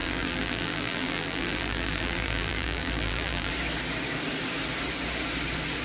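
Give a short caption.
Dough pieces deep-frying in hot oil in a frying pan: a steady sizzle and bubbling hiss as more pieces are dropped in one at a time. A low hum runs underneath.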